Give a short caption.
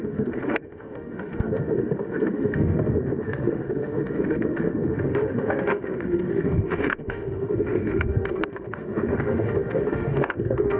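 Muffled underwater rushing and gurgling from scuba divers' regulators and exhaled bubbles, heard through an underwater camera housing. There are a few sharp clicks along the way.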